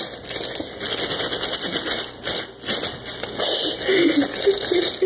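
Clear plastic bagel bag crinkling and crackling as it is handled and the bagels are pulled out.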